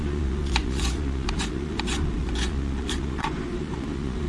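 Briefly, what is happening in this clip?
Kitchen knife clicking against a plastic cutting board as vegetables are sliced, in runs of sharp taps, over a steady low machine hum.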